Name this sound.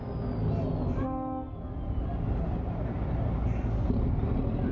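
truck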